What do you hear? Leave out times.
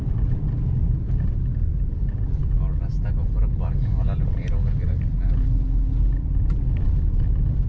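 Suzuki Ignis hatchback's engine and tyre noise heard from inside the cabin as it climbs a hill: a steady low rumble.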